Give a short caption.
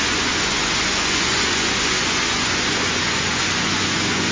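PET bottle washing line running: a steady, even hiss of machinery and water with a low hum from its electric motors underneath.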